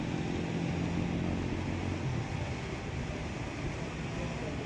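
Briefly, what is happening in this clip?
Steady outdoor city ambience heard from high up: a low hum of road traffic from the avenues below, with indistinct voices of people nearby.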